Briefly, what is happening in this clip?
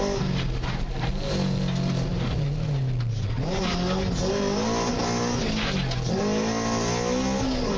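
Honda Civic VTi rally car's 1.6-litre VTEC four-cylinder engine driven hard, heard from inside the stripped cabin: the revs climb through the gears and drop away again and again as the car accelerates, shifts and brakes for corners.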